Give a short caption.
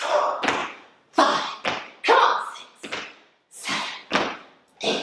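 Squat jumps on a hard studio floor.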